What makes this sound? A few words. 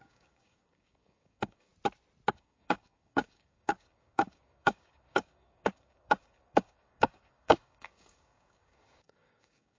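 axe chopping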